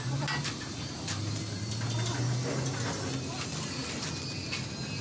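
A few short, sharp clicks or knocks over a steady low hum.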